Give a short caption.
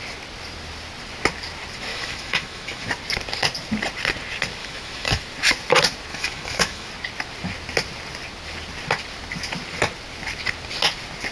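Yu-Gi-Oh trading cards and booster packs being handled on a table: irregular sharp clicks and taps, with a few louder knocks spread through.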